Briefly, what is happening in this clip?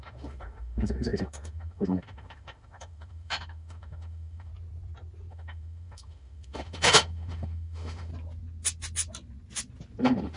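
Socket wrench working the lower-unit bolts on a 1960 Elgin 18 hp outboard: scattered irregular clicks and clinks of steel on metal.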